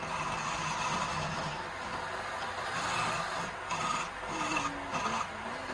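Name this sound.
wood lathe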